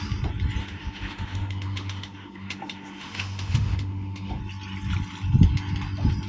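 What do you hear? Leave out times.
Fishing reel being cranked while jigging, with small mechanical ticks and clicks from the reel over a steady low hum.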